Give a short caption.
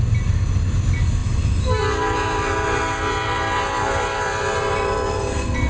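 Diesel locomotive horn on a Norfolk Southern GE C40-9W sounding a series of long blasts as the train passes close by.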